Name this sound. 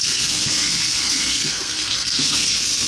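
water tap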